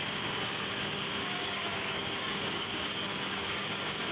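Fairground kiddie ride running: a steady mechanical din with a constant low hum.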